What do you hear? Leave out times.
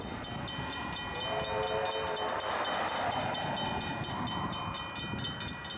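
NZR Ab class steam locomotive working along beside a moving car, its exhaust mixed with the car's road and wind noise.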